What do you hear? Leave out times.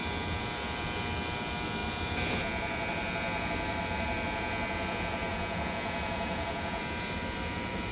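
Korail 8200-class electric locomotive standing at the platform with its onboard equipment running: a steady hum with several whining tones over a low rumble.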